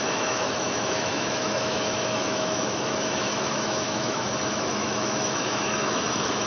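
Jet aircraft engine running steadily: an even rushing noise with a thin, steady whine over it.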